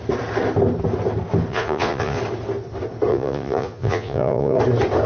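Cardboard laptop box being handled: scrapes and rustles of the cardboard with a few sharp knocks spread through.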